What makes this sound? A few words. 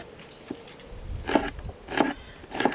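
knife chopping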